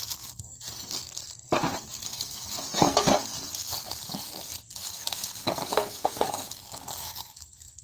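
Plastic bag crinkling and rustling as a new diesel-engine piston is unwrapped, with a few light metallic clinks of small parts on a steel cover.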